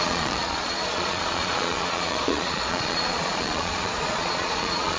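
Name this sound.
hair dryer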